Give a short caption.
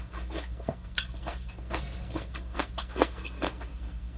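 Close-miked mukbang eating: wet, crisp chewing and crunching of kimchi and noodles, with many short sharp crunches throughout.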